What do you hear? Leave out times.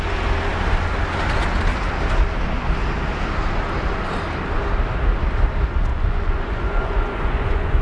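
An Airbus A340-600's four Rolls-Royce Trent 500 jet engines at taxi power as the airliner taxis onto the runway.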